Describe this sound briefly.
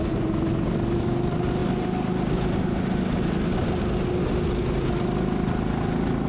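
Honda-engined rental go-kart heard from onboard at racing speed. The engine note climbs slowly along each straight and drops sharply several times as the driver lifts or brakes for corners.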